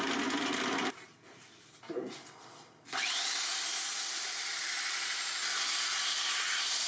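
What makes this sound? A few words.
drill press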